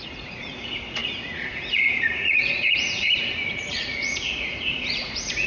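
Birds calling in the trees: repeated short chirping calls that rise and fall in pitch, busiest from about one and a half to three and a half seconds in, over a faint steady background.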